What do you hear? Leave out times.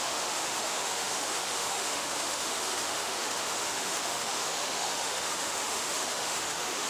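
Onboard sound of an FX-79 flying wing in flight: a loud, steady rush of air over the airframe and microphone, with a steady drone from its motor and propeller underneath.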